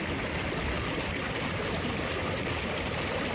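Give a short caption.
Rushing creek water running high after heavy rain.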